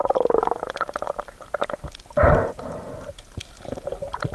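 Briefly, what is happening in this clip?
Muffled underwater gurgling and knocking, heard through a camera housing while a speared grouper is handled on the spear shaft.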